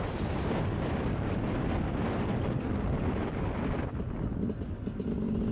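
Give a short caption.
Sherco SE-R 300 two-stroke enduro motorcycle engine running under way.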